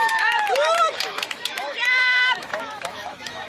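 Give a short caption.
Spectators shouting and calling out in high-pitched voices.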